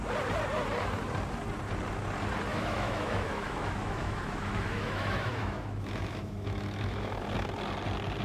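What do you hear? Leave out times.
Van engine running as the van pulls away and drives off, with a steady low drone.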